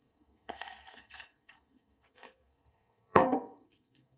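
Glass jar of liquid soap handled on a granite countertop: a brief scraping shuffle about a second in, then one sharp glassy clink near the end as the glass knocks against stone or its metal lid.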